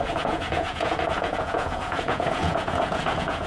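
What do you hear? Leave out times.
Cloth rag rubbed rapidly back and forth over the black plastic case of a Commodore 16, hand-polishing the scuffed plastic back to black. It makes a continuous scratchy rubbing of quick, closely spaced strokes.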